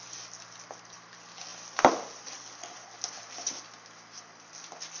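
Rottweiler gnawing a raw lamb shank: scattered chewing and small clicks of teeth on meat and bone, with one loud sharp knock about two seconds in.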